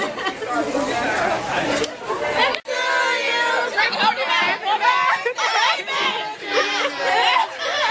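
Several people talking and calling out over one another, a lively group chatter. It breaks off abruptly about two and a half seconds in and picks up again with a close group of voices.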